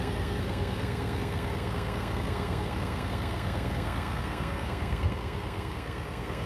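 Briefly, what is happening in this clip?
Scania P-series truck's diesel engine idling steadily, heard close up in the open engine bay.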